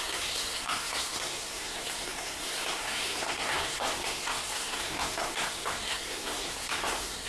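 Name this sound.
frying food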